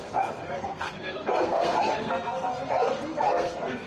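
Leashed police dog barking loudly in short, sharp barks: one right at the start, a quick run of several about one and a half seconds in, and two more near the end.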